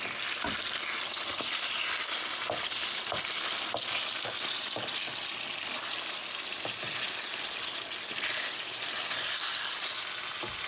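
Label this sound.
frying pan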